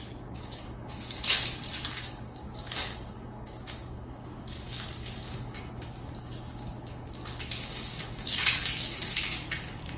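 Dry onion skin crackling and rustling as an onion is peeled by hand with a small knife, in scattered short crinkles and scrapes that grow busier later on, with a sharper click near the end. A steady low hum runs underneath.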